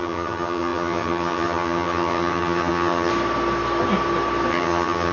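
A steady hum with two held tones, one low and one higher, slowly growing louder.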